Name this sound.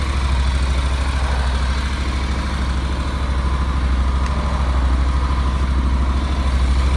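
motorcycle engine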